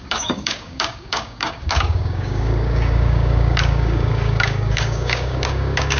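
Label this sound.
hammer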